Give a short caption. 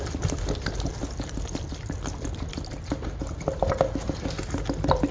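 Household cleaning liquid poured from plastic bottles onto sponges in a plastic basin: a steady splashing pour with fizzing and dripping.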